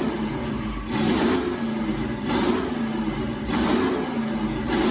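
Chevy 350 small-block V8 revving in about five repeated blips, a steady engine sound swelling every second or so, through long-tube headers, an H-pipe and Black Widow mufflers with no catalytic converters.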